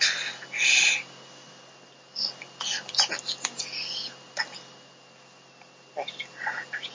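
Soft whispery breath and mouth sounds in short hissy bursts, with scattered sharp clicks.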